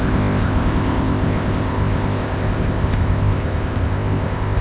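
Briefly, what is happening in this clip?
Steady road traffic on a wide city avenue: a continuous rumble of cars and buses, with passing vehicles swelling up and fading several times.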